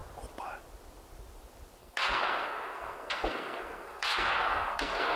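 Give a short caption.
A volley of about five or six gunshots from hunting guns during a moose drive, each shot rolling away in a long echo.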